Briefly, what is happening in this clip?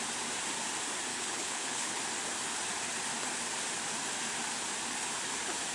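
Steady rush of running water, even and unbroken, like a small waterfall feeding the pond.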